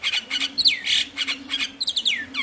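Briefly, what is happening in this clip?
Javan myna singing: long runs of rapid, sharp chattering notes broken by brief pauses.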